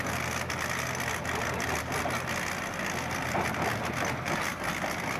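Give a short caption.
Tractor's diesel engine running steadily under load, powering a chain trencher whose digging chain churns through the soil as it cuts a trench.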